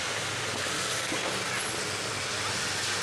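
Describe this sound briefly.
Street traffic: a motor vehicle drives past close by.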